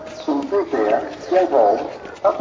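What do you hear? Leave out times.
A high-pitched voice in short phrases, some notes held and others gliding, running almost continuously.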